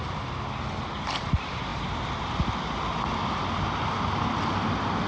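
Steady outdoor background noise with wind on the microphone, and a brief low thump just under one and a half seconds in.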